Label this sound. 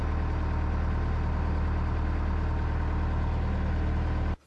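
diesel engine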